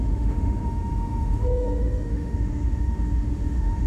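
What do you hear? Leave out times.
Airbus A321neo cabin noise during takeoff and climb-out: a loud, steady low rumble of engines and airflow.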